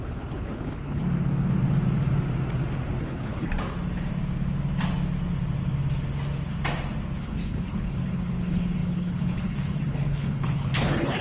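A low steady hum sets in about a second in and holds. Over it come a few sharp knocks, from a door and footsteps on stairs, the last and loudest near the end.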